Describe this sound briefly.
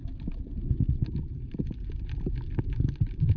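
Underwater sound through a GoPro housing.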